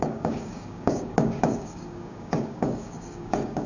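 Hand writing on a board, a run of short strokes, several a second, with a brief pause about halfway.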